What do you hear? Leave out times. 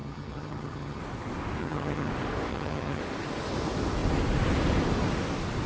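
Ocean waves washing onto a shore.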